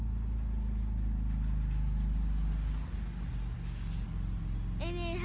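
First-generation Mazda RX-7's engine running at low speed, heard from inside the cabin as the car creeps along. About two and a half seconds in it settles slightly quieter and rougher.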